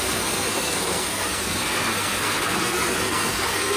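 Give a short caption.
Postwar Lionel O gauge NW2 switcher model running on three-rail tinplate track.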